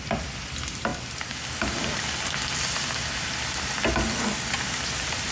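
Chopped garlic frying in oil: a steady sizzle that grows louder about one and a half seconds in. A few sharp clicks come through it as a metal slotted spoon stirs the garlic against the pan.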